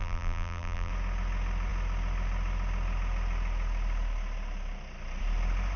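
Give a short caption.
Vehicle engine idling steadily with a low, even hum.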